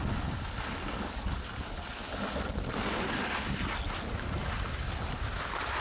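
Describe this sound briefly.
Wind rushing over the microphone during a fast descent on snow.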